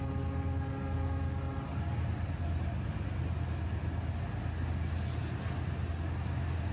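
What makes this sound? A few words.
locomotive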